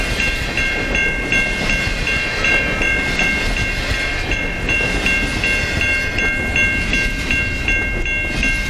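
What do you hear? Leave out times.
Double-stack intermodal freight train's container well cars rolling past.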